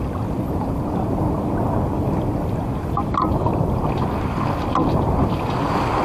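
Water rushing and washing past the hull and stern of a sailing yacht under way, a steady wash of wake. A few short sharp knocks cut through it, two close together about halfway through and one about four and a half seconds in.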